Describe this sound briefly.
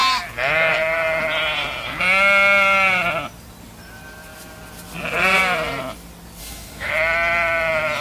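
A flock of sheep bleating over and over, one call after another at different pitches.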